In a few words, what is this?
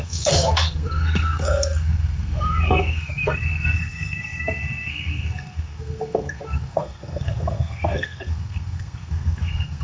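bearing puller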